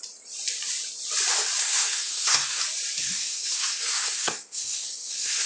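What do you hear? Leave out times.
Close-up eating sounds.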